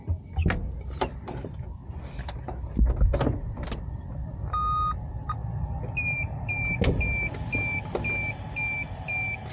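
Clicks and knocks of handling in the cockpit of an Archaeopteryx electric hang glider, then a single beep about four and a half seconds in and a steady run of about nine short, high beeps, a little over two a second, from the electric drive being readied just before its push propeller spins up.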